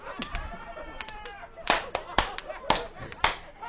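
People laughing hard, broken by a run of sharp hand smacks, about nine in all and loudest from about two to three and a half seconds in.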